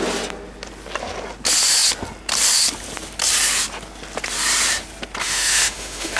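A long-handled garden tool scraping and scratching over dry ground and grass in repeated strokes, about one a second.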